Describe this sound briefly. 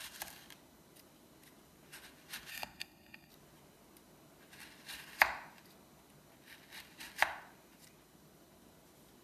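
A knife chopping through a soft, crumbly bubble bar onto a wooden cutting board.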